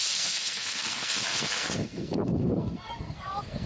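Model rocket motor burning after lift-off: a loud, rushing hiss that stops about two seconds in as the rocket climbs away. Voices follow near the end.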